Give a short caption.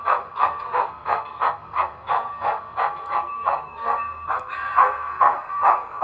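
Model steam locomotive sound from a Tsunami 2 decoder in an On3 engine.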